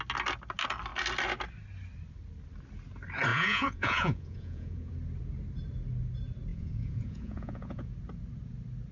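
Car key and remote fob clicking and jangling as it is handled and pulled from the key-cloning device's antenna slot. A louder, short two-part sound follows about three and a half seconds in, then a low steady hum.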